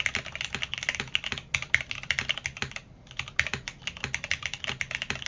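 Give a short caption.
Continuous typing on a Frog TKL mechanical keyboard with Cherry MX Black Hyperglide linear switches, 60 g long springs, a half FR4 plate and CRP Tulip keycaps.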